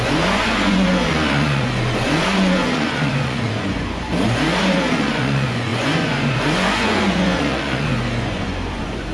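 Turbocharged Mazda Miata four-cylinder engine revved several times in a row, its pitch rising and falling with each blip. The blow-off valve is disconnected, so on each throttle lift the turbo compressor surges and air is forced back out through the intake.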